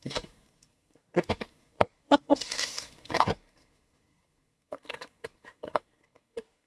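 Plastic bubble mailer being handled and turned over, crinkling and rustling in several short bursts with quiet gaps between them.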